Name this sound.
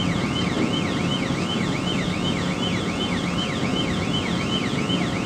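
police siren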